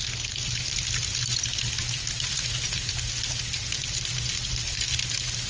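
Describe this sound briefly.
Wood fire crackling in a fireplace: dense, rapid crackles and small pops over a steady low rumble.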